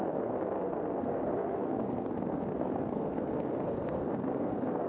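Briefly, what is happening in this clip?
Steady wind rush blasting across an action camera's microphone on a Yamaha V Star 1100 at freeway speed, with the bike's air-cooled V-twin engine faintly showing through now and then.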